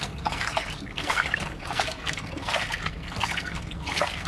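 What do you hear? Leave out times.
Washing machine filling with water, the water splashing and trickling steadily into the drum, with a faint low hum underneath.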